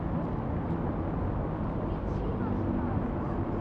Berlin: Vermessungspunkt Friedel- / Pflügerstraße - Klangvermessung Kreuzkölln ::: 28.01.2011 ::: 17:06
Berlin, Germany